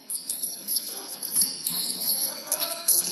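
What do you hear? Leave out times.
Sounds of a basketball game in play: a ball bouncing on the court among players' voices.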